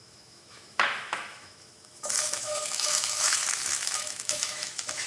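Dried red chilies frying in oil in a nonstick pan, stirred with a spatula: a single knock about half a second in, then a loud, steady sizzle that starts suddenly a little after one and a half seconds in.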